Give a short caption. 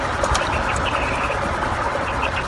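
Steady rush of a shallow stream, with scattered light clicks and rustling from bamboo strips and wire being worked by hand on a bamboo fish trap.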